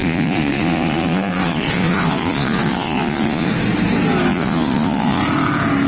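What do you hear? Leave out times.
Engines of a pack of modified race cars running at full speed past the front stretch. The pitch rises and falls again and again as car after car goes by.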